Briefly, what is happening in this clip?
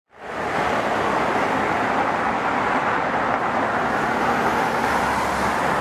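Ferrari 488's twin-turbo V8 rising in pitch as it accelerates away, over city traffic noise.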